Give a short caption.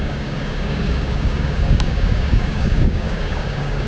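Motor yacht's engine running steadily at low speed while the boat moves slowly through a marina, a low throbbing hum under a rumble.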